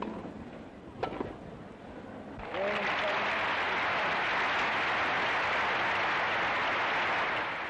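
Spectators at a grass-court tennis match applauding the end of the match: a steady, loud wash of clapping sets in suddenly about two and a half seconds in. Before it the background is quieter, with two sharp knocks.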